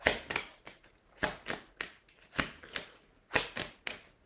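A deck of divination cards being shuffled by hand: short crisp card slaps, mostly in pairs, about one pair a second.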